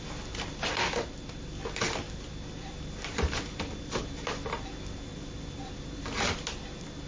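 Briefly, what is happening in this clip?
A toddler hitting the capped plastic bottles of a shrink-wrapped case of water with his hands and a small stick: irregular sharp taps and clicks.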